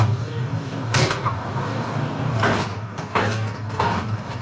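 A butcher's cleaver chopping sheep ribs and shanks on a wooden tree-stump block: five heavy chops at irregular intervals, over a steady low hum.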